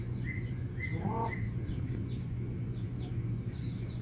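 Small birds chirping faintly: short high notes and quick falling chirps, several a second. About a second in there is one brief lower call.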